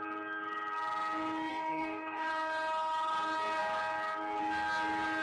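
A metre-gauge locomotive's air horn held in one long, loud blast, several tones sounding together, as a warning while the train approaches the level crossing.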